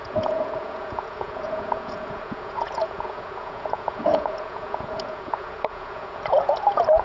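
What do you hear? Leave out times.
Underwater sound picked up by a submerged camera: a steady muffled hum with irregular gurgles and sharp clicks scattered throughout.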